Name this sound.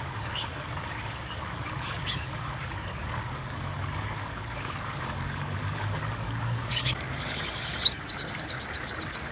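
rooster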